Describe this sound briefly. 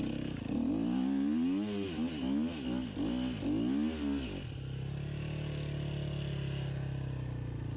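KTM SX-F 250 dirt bike's four-stroke single-cylinder engine, ridden off-road.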